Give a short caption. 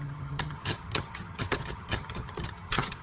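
Irregular clicks, taps and light rattles of hands working a lithium battery's wiring and terminals inside a plastic hard case.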